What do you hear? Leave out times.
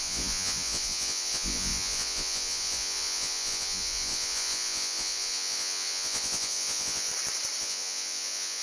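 Chorus of cicadas: a loud, steady, high-pitched buzzing hiss that never lets up.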